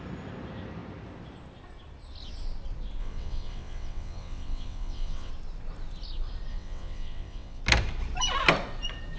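Low, steady street rumble with a few faint bird chirps; about seven and a half seconds in, a sharp bang followed by a quick run of clattering knocks and short squeaks, like a wooden door being banged and rattled.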